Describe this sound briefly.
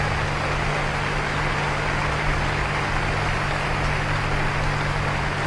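Steady faint hiss with a low hum underneath: room tone.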